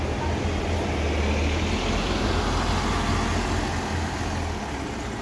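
Articulated city bus's engine running as the bus pulls away, a steady low drone that eases off a little near the end.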